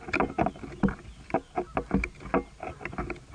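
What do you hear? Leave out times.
Loud, irregular knocks and rattles against a plastic fishing kayak and its gear as a fish is fought on a bent rod from the standing kayak.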